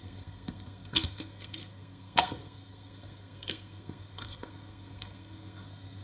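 Sharp plastic clicks and taps from the opened hand mixer's housing and internal parts being handled: a handful of separate clicks, the loudest about two seconds in, over a low steady hum.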